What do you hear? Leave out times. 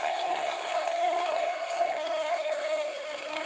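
Home-built Tesla turbine with CD discs running on compressed air: a steady hiss of air through the injector, with a whine from the spinning rotor whose pitch follows its speed. The whine falls, climbs briefly.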